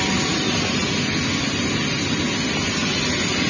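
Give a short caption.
Water running from a kitchen mixer tap into a stainless steel sink and down the drain.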